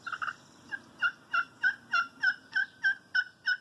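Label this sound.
turkey call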